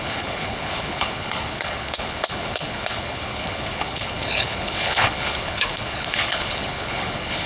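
A wooden baton knocks sharply on a bushcraft knife, driving the blade into a stick: seven blows about three a second, then a few lighter knocks and a short scrape of the blade on wood.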